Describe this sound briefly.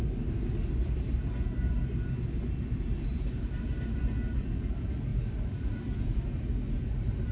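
Double-stack intermodal train's container well cars rolling past at steady speed: a continuous low rumble of steel wheels on the rails.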